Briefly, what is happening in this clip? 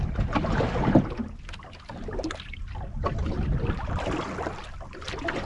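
Wind buffeting the microphone and water slapping against the hull of a small outrigger boat drifting at sea.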